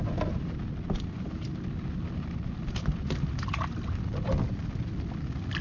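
Wind rumbling on the microphone, with scattered light knocks as a mesh fish keep net is handled against the kayak. Near the end, water splashes and pours off the net as it is lifted out of the water.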